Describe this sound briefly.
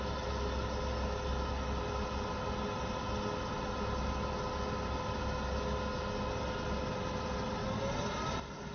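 Airport crash-tender fire truck's heavy engine running with a steady, deep, many-pitched drone.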